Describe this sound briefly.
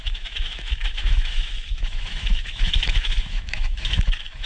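Commencal Meta HT hardtail mountain bike ridden fast down a wet, muddy trail: a steady rumble of tyres on the dirt and wind on the microphone, with rattles and sharp knocks from the hardtail frame over bumps.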